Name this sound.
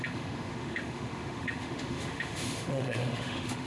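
turn signal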